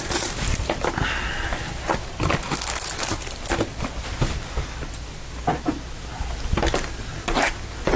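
Foil and plastic trading-card wrappers crinkling and tearing as card boxes and packs are handled and opened by hand, in a run of irregular sharp rustles and rips.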